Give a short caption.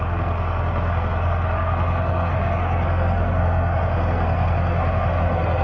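Dewan Foton Leopard tractor's diesel engine running steadily while it pulls a cultivator through the soil.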